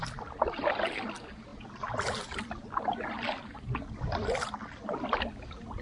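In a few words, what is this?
kayak paddle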